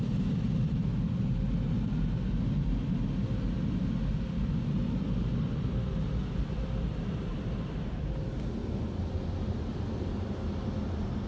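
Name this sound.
car wash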